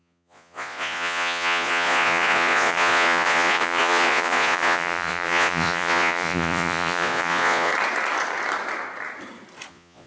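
Audience applauding, starting about half a second in, holding steady, then dying away near the end. A brief low sound rises out of the clapping about two-thirds of the way through.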